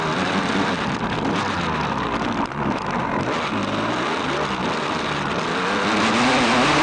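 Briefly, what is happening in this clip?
Engine of a small off-road vehicle under way, its pitch rising and falling again and again as the throttle opens and closes, with wind rushing over the handlebar-mounted microphone.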